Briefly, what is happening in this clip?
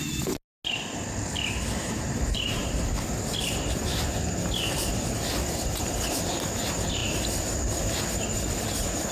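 Insects trilling in a steady high-pitched chorus.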